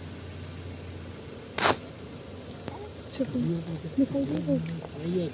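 Steady, high-pitched drone of forest insects, with a single sharp knock about one and a half seconds in.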